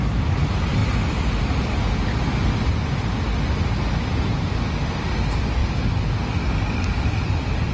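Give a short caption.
Steady low rumble of city street traffic heard from high above.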